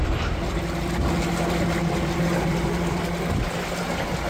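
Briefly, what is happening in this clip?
Water splashing and trickling around a small boat over a steady low rumble.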